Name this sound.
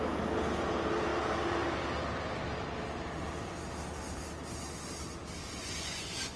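train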